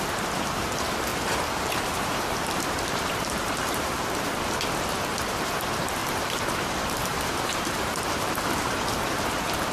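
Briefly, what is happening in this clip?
Steady rain falling: a constant, even hiss with scattered sharp ticks of individual drops over it.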